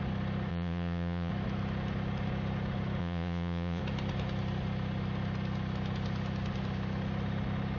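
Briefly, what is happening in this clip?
Vintage tractor engine idling steadily close by, an even low running note that does not change in speed or level.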